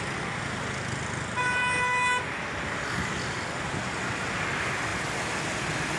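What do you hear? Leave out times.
Steady road traffic of motorbikes and cars passing on the bridge.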